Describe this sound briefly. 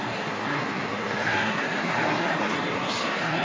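Steady mechanical noise of a steel tube mill running, with a faint steady hum through it.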